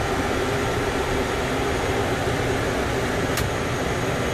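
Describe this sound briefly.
Steady whir of the ATR 72-500's Pratt & Whitney PW127 turboprop engine and cockpit air conditioning, heard from inside the cockpit with engine 1 freshly started and running stabilised.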